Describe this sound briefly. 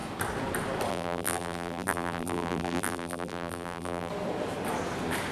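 Table tennis balls clicking against tables and bats, many light irregular taps.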